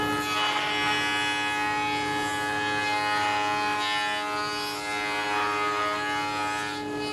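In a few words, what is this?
planer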